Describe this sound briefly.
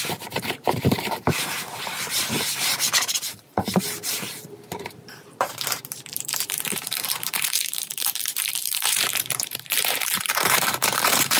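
A paper wipe rubbed back and forth over a wood-grain desktop, scrubbing in strokes with short pauses.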